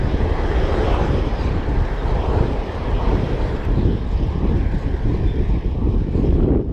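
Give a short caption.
Loud wind rumble on the action camera's microphone from riding a road bike at speed.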